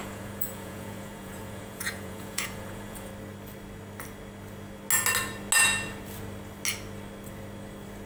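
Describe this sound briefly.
Metal spoon mixing grated paneer and chopped vegetables in a glass bowl.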